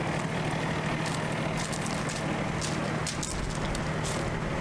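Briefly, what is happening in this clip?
Water truck's Cummins ISC diesel engine running steadily, driving its PTO spray pump, with the hiss of a water jet from the rear spray nozzle.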